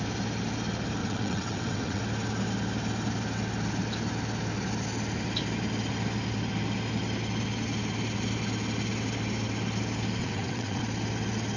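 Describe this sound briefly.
XCMG cold milling machine running as it mills the asphalt road surface: a steady, loud mix of diesel engine and cutting drum.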